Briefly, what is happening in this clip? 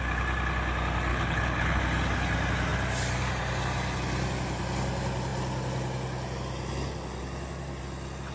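A truck engine runs steadily.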